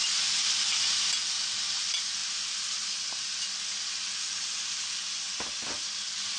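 Food sizzling steadily in hot frying pans as tomato sauce is scraped from a bowl onto fried meatballs with a metal spatula. Two sharp clicks of the spatula against the bowl come about one and a half and two seconds in, and a soft thump near the end.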